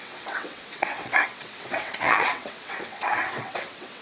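A Hungarian vizsla and a German shorthaired pointer play-fighting, giving a string of short growls, starting about half a second in and stopping just before the end. A few sharp clicks are mixed in among the growls.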